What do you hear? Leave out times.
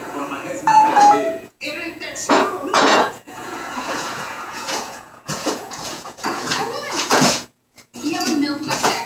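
Dishes and kitchen containers clattering and knocking as they are handled and put away into a refrigerator.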